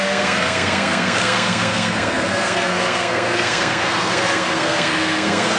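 A pack of sport compact race cars running hard together, several engines overlapping, their pitches rising and falling as they lap.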